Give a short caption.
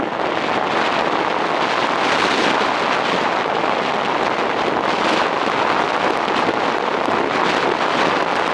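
Wind rushing over the microphone of a motorcycle riding along a road at speed: a loud, steady rush that swells now and then, burying any engine sound.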